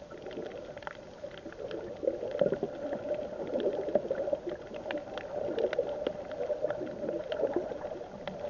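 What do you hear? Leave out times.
Underwater ambience over a coral reef: a muffled, steady water rumble with many scattered sharp clicks and crackles.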